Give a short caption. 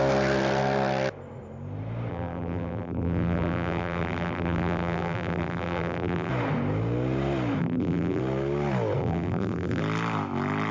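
Polaris RZR Pro XP side-by-side's turbocharged twin-cylinder engine revving hard, its pitch climbing and dropping over and over as the driver works the throttle at racing speed.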